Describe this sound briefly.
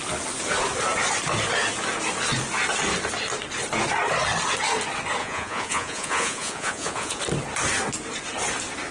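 Golden retriever puppies and an adult golden retriever playing: panting, with many quick taps of paws and claws on a hard floor and a few brief whimpers.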